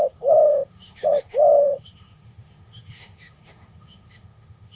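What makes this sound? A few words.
dove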